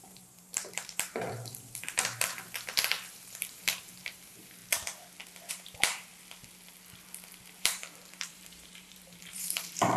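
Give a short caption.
Boiled baby potatoes sizzling as they are tipped into hot oil with popping mustard seeds, cumin and urad dal in a non-stick pan and stirred with a silicone spatula.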